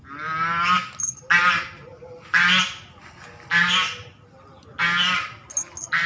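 Domestic waterfowl calling: six loud, hoarse, pitched calls, evenly spaced about once a second.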